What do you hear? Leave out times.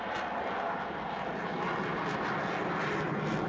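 Avro Vulcan XH558's four Rolls-Royce Olympus turbojets in a loud fly-past with the Vulcan howl.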